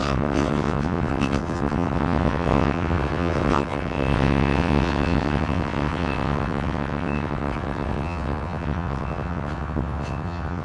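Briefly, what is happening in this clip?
Car fuel cap unscrewed and a gas pump handled.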